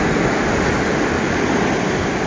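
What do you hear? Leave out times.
Small surf washing up a sandy beach as a steady rush.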